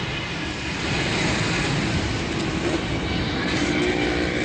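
Road traffic passing on the bridge: a steady rumble of vehicle engines and tyres, with one engine's hum coming up in the second half.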